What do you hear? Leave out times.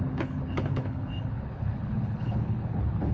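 Steady low mechanical hum, like an idling vehicle or pump machinery, with a fuel dispenser beeping several short high beeps over it and a few sharp clicks.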